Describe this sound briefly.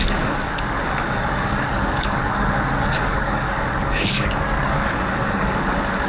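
Steady road and engine noise heard from inside a moving car through a dashcam microphone, broken by short sharp knocks.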